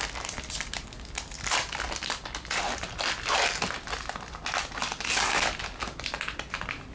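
A foil trading-card pack wrapper being torn open and crinkled by hand, in irregular crackly bursts, loudest around three and a half and five and a half seconds in.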